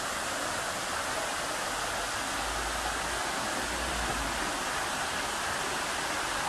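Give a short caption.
Artificial rock waterfall pouring into a swimming pool.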